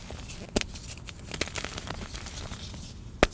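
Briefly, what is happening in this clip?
Hands snapping and crumbling a block of gym chalk over a bowl of baby powder and cornstarch.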